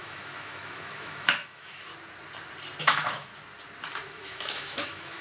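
Kitchen utensils and cookware knocking and clattering: a sharp knock about one and a half seconds in, a louder metallic clatter around three seconds in, then a few lighter clicks, over steady background noise.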